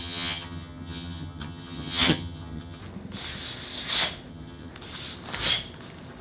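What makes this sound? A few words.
uniform fabric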